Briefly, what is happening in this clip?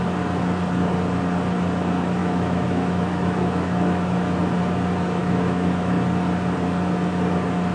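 Steady background hum and hiss with a constant low tone and a higher tone, unchanging throughout; no speech.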